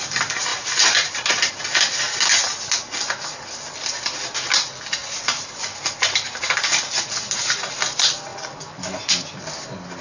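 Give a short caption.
Tape being handled, smoothed and pressed down by fingers over a laptop's display ribbon-cable connector, with irregular small crinkles and clicks against the plastic lid. The connector is being taped over as a safety measure while the battery is still charged.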